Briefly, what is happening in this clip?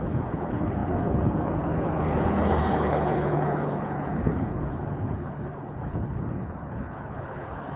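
A tanker truck passes close by.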